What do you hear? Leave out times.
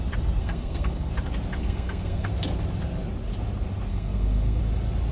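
Semi truck's diesel engine running with a steady low rumble.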